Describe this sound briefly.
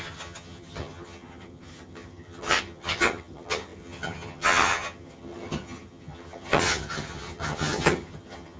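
Scattered soft rustles, scrapes and light knocks of a cardboard trading-card box and its packs being handled on a tabletop, at irregular intervals with short quiet gaps.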